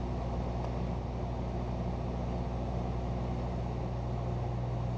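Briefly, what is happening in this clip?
Bombardier Dash 8-100's twin turboprop engines and propellers droning steadily in cruise, heard inside the cockpit as a deep, even hum with a few steady low tones.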